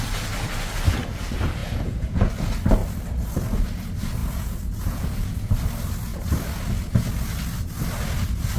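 Pole-mounted roller spreading wet finish over a hardwood floor: faint rolling and squishing strokes, with a few soft taps.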